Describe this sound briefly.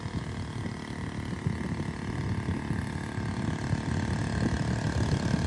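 Small 3 hp Harbor Freight four-stroke engine on a long-tail mud motor running steadily, pushing a kayak across open water.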